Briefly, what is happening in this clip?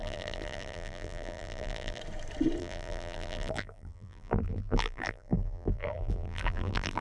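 Boat motor running steadily with a low rumble and water noise.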